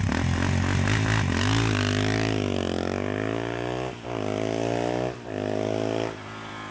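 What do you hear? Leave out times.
Suzuki DR-Z400SM single-cylinder four-stroke engine running through a Yoshimura RS2 exhaust with carbon fiber muffler, revving hard and accelerating away.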